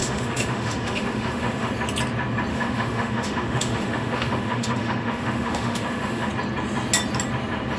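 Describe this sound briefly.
Noodles being eaten: slurping and the clink of a metal fork and spoon against a ceramic bowl, over a steady mechanical hum.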